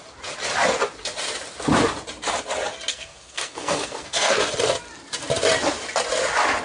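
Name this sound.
hand tools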